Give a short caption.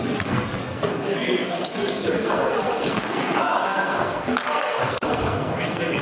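Basketball game sounds: a basketball bouncing repeatedly on the gym floor amid players' shouted calls, with the echo of a large gym.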